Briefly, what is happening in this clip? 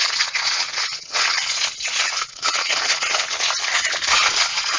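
Clear plastic bag crinkling and rustling continuously as hands handle and unwrap it.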